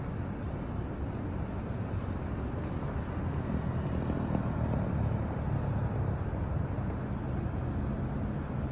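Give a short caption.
Steady traffic on a multi-lane avenue: city buses and cars driving past.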